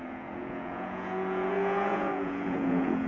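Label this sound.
race truck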